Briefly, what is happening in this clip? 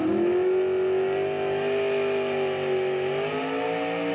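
V8 hot rod pulling tractor engines running hard at high revs under load while pulling the sled.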